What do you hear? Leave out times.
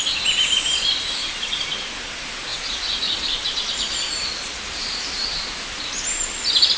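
Birdsong: several small birds chirping and trilling over one another, with quick rising whistles now and then, over a faint steady hiss.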